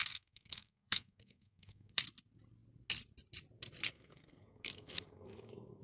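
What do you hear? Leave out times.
Acrylic beads clicking against clear plastic compartment trays as they are picked through and dropped by hand, a quick, irregular run of sharp little clicks.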